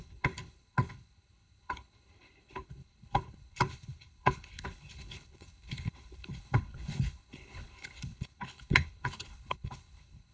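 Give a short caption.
Hand tools and small metal parts working on a chainsaw kit's crankcase: irregular, quick clicks, taps and scrapes of metal on metal.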